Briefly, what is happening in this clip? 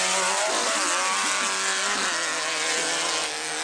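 Engines of off-road racing buggies running hard on a dirt track, their note shifting up and down as they rev.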